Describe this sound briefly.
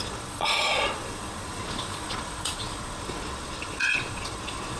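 A metal spoon scraping and clinking against a ceramic bowl of rice in several separate short strokes.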